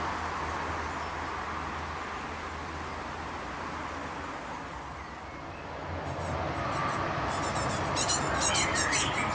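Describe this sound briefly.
Great tit fledglings' begging calls.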